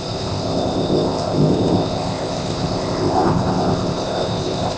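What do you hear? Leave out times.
Steady, high-pitched evening chorus of insects trilling in the woods, with faint rustling in the leaf litter and a few sharp clicks.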